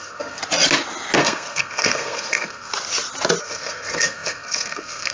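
Cardboard product box being opened by hand: flaps and tabs pulled loose with several sharp snaps, the loudest a little over a second in, amid scraping and rustling of cardboard.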